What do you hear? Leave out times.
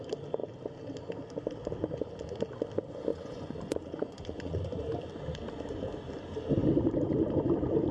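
Underwater sound.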